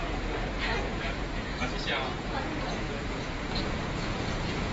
頭城鎮石城里, Yilan County - Next to the fishing port
Next to the fishing port, Tourist, On the coast, Sound of the waves, Very hot weather
Sony PCM D50+ Soundman OKM II
Toucheng Township, Yilan County, Taiwan, 21 July, ~15:00